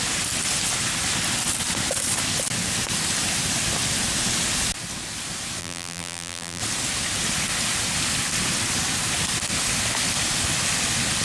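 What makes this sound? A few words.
campfire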